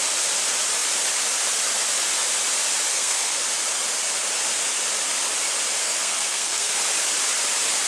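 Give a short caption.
Sridit Waterfall's several falls pouring over a rock ledge into a pool: a steady, bright, hissing rush of falling water.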